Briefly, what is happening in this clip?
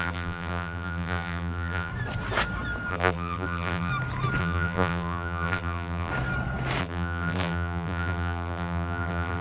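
Outdoor ambience: birds calling over a steady high-pitched tone, with scattered clicks.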